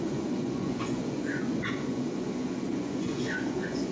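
Steady low rumble of an NJ Transit train running along the rails, heard from inside the car, with a few short high chirps about halfway through and again near the end.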